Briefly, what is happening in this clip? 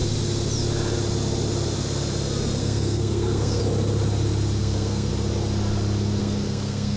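Outdoor ambience: a steady low hum under a constant high insect drone, with three brief high descending chirps spread through it.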